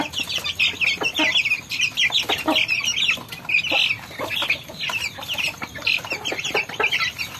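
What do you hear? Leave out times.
Chickens clucking while pecking at feed, with scattered clicks.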